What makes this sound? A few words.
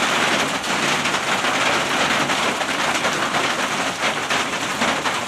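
rain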